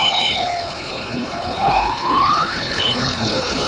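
A siren wailing: one tone sliding slowly down, rising again from about a second in to a peak near three seconds, then falling once more, over the low rumble of road traffic.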